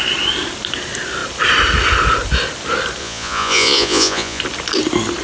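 Close-miked eating sounds: breathy exhalations through the mouth, then a wet bite into a sauce-covered piece of seafood boil about four seconds in, followed by sharp wet mouth clicks.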